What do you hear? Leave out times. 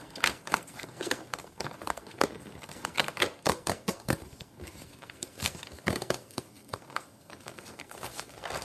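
Stiff cardboard of an advent calendar door being torn open by hand, with crinkling and crackling of packaging as it is pulled apart in irregular bursts.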